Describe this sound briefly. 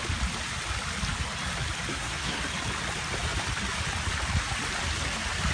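A small garden-pond waterfall splashing steadily over rocks into the pond, with a few stretches of low rumble now and then.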